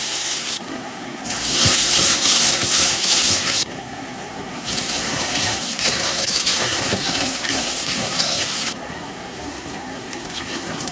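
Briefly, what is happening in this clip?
Glutinous rice being washed in a plastic basin in a stainless steel sink.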